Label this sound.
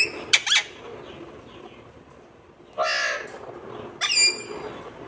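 parrot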